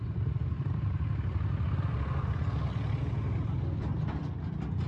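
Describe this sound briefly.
Motorcycle on the move, its engine and road noise under a heavy low rumble.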